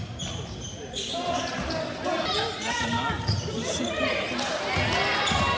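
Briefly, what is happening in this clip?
Basketball game in a gym: the ball bouncing on the hardwood court and sneakers squeaking, with players and spectators calling out over the hall's echo.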